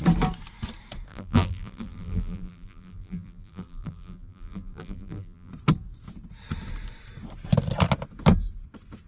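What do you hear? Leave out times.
Small items being handled and set down on a plastic storage tote: scattered clicks, knocks and scrapes, with rustling in between, as coffee makings are got out and opened.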